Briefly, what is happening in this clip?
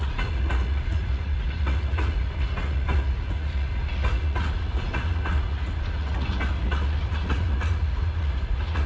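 Freight train's gondola wagons rolling past: a steady heavy rumble with a continual clickety-clack of wheels over rail joints.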